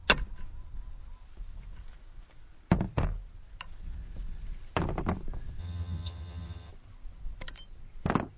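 Hammer striking a screwdriver to knock the retaining C-clips off a Toyota driveshaft's universal joint: several sharp metal blows, spaced unevenly, some in quick pairs.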